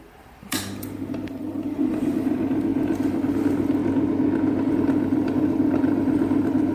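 HMV Fiesta portable record player switched on with a sharp click about half a second in, then a steady low hum and rumble from its motor and amplifier as the turntable spins, building slightly over the next second before holding steady.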